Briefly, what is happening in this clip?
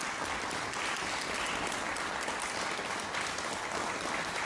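Audience applauding, starting suddenly, holding steady.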